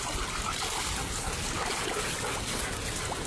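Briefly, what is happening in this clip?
German shepherds wading and swimming in a shallow pond.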